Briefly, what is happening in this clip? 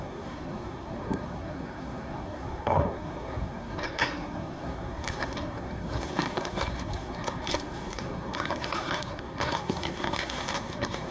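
Handling coffee packaging and utensils on a kitchen counter: scattered knocks and clicks, crinkling of a plastic coffee pouch, and a metal spoon clinking against cups, with quiet stretches between.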